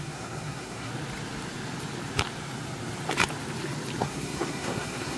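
Shallow mountain stream running over rocks, a steady rush of flowing water, with two sharp clicks in the middle.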